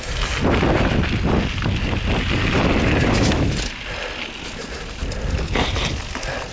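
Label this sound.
mountain bike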